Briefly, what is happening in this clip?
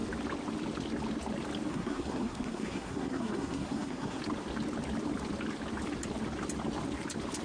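Oxyhydrogen (HHO) brazing torch flame hissing steadily with fine crackling as it heats a steel tube joint and brazing rod.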